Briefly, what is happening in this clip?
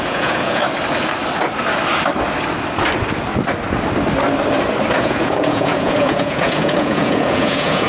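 Steam locomotive working hard as it pulls away, with a steady steam hiss and sharp exhaust chuffs that come faster as it gathers speed.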